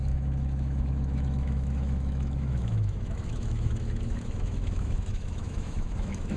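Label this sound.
boat engine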